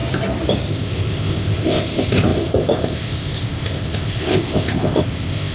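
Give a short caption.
A metal ladle stirring and scraping diced onions and meat in an iron wok, with a light sizzle of frying.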